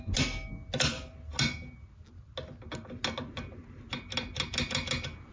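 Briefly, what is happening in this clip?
Irregular sharp clicks and clacks of metal parts and tools being handled on a workbench, some ringing briefly.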